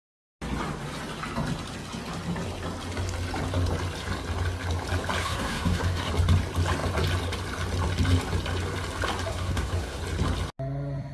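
Bath mixer tap running full, its stream pouring over a cat's back and splashing into a part-filled bathtub: a steady rush of water that starts about half a second in and cuts off suddenly near the end.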